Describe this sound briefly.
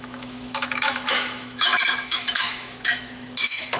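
A wrench clinking and clanking on the steel hold-down clamp and nut of a milling-machine table, over a steady machine hum.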